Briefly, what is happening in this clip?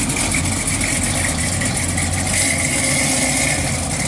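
Classic muscle car engines running at idle and low speed, a steady deep exhaust sound with some light revving.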